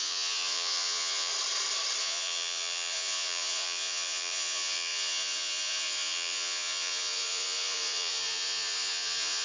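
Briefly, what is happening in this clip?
Angle grinder running under load, its disc cutting through a high-carbon steel file clamped in a vise, with a loud, steady, high whine.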